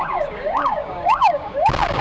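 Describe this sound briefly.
Ambulance siren yelping.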